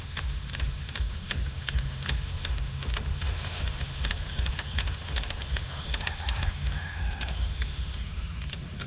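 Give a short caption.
Spinning reel being cranked to retrieve line, with irregular sharp clicking, over a steady low rumble of wind on the microphone.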